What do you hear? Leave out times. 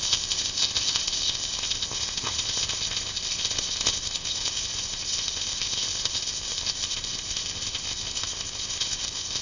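Bacon pieces sizzling in a small skillet over a campfire: a steady high hiss with scattered pops.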